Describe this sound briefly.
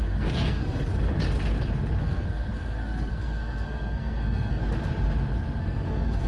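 Optare Solo SR single-decker bus driving, heard from inside the cabin.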